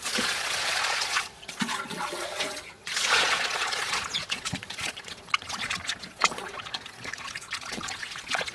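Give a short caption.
A cleaver slicing a red bell pepper with light cuts.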